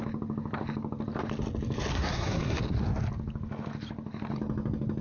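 A small engine running steadily with a fast, even putter. About two seconds in there is a short hissing scrape that ends in a thump.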